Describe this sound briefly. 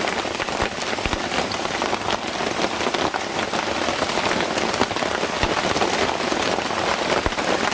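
Steady heavy rain falling, a dense hiss with many single drops ticking through it.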